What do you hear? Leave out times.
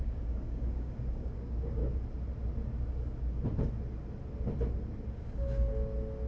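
Diesel railcar running along the track: a steady low rumble of engine and wheels.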